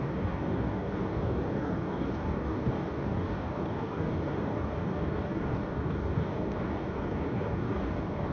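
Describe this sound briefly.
Steady low rumble of a car's engine and tyres, heard from inside the cabin while driving on a snow-covered road.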